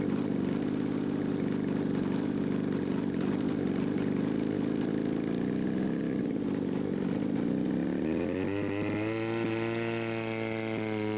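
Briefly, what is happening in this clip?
RCGF 26cc two-stroke gasoline engine of an RC Pitts Special biplane running on the ground with its propeller spinning, being warmed up before flight.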